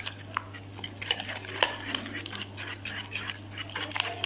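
Wire whisk beating a mix of eggs and grated courgette in a glazed earthenware bowl, its wires clicking against the bowl in quick, irregular strokes.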